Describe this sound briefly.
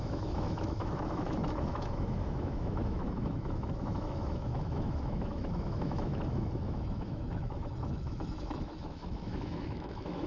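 Mountain bike riding over sandstone slickrock: steady wind noise on the camera microphone over low tyre rumble and bike rattle.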